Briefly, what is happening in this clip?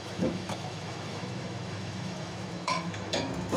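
Steady low hum of a cylinder-honing machine, with sharp metallic clinks and knocks as a motorcycle cylinder block and honing parts are handled on its wet steel grate.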